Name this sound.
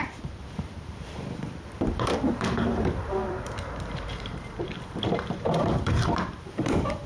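cat, pet door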